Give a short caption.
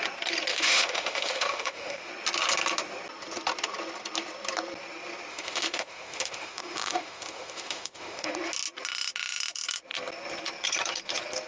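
Hand assembly of a flat-pack sink cabinet: irregular clicks, knocks and rattles of a screwdriver, screws and metal brackets against particleboard panels and drawer parts.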